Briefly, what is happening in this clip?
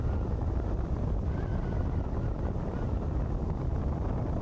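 Speedboat running at speed, its engine masked by heavy wind buffeting on the microphone.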